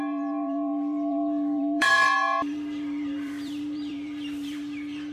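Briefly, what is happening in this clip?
A Hindu temple bell being rung.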